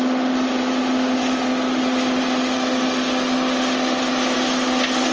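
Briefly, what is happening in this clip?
Diesel engine of an Ajax Fiori Argo 2000 self-loading concrete mixer running steadily.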